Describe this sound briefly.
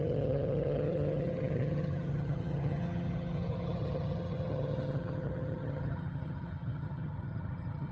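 Cars driving past one after another as they leave.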